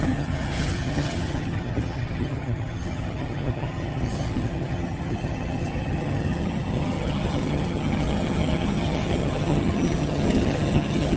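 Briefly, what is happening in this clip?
Slow-moving train of coaches rolling past with wheel-on-rail noise.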